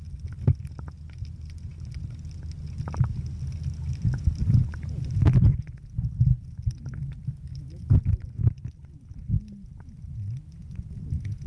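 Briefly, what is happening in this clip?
Muffled underwater sound picked up by a camera held under the sea: a low rumble of moving water against the housing, broken by irregular clicks and knocks.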